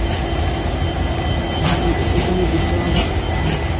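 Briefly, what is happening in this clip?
Fully loaded BCN covered freight wagons rolling past close by: a steady low rumble of wheels on rail, broken by irregular sharp clicks and knocks.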